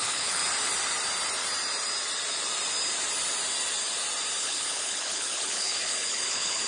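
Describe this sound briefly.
Electric drill spinning a buffing pad, running steadily with a high motor whine over a rushing hiss, polishing a headlight lens with toothpaste.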